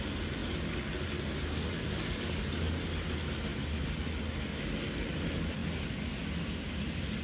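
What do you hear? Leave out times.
Battery-powered toy train motor running with a steady low whir.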